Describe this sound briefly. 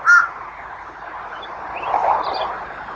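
Wild birds calling.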